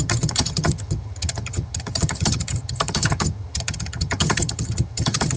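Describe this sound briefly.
Whiteboard marker writing on a whiteboard: quick runs of short scratchy, tapping strokes, with brief pauses between words.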